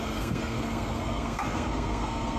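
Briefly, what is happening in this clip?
Vimek 870 forwarder running steadily while its hydraulic crane swings the grapple out, with a faint steady whine and a few sharp clicks from the crane.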